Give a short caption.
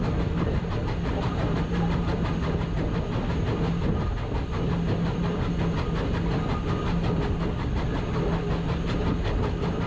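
Norfolk & Western 611, a 4-8-4 steam locomotive, running at speed, heard close up from its running board: its stack exhaust beats come in a rapid, even rhythm, with a steady low hum underneath.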